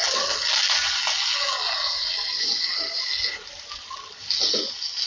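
Sliced ivy gourd (tindora) and green chillies sizzling in hot oil in a nonstick kadai while being stirred with a wooden spatula. The sizzle is loudest for the first three and a half seconds, then drops off, with a brief loud flare near the end.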